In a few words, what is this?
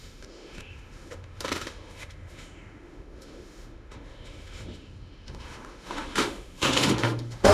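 power drill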